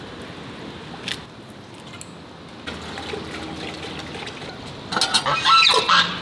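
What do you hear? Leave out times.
Farmyard fowl calling in a series of short, loud bursts.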